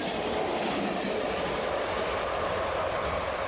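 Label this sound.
passenger train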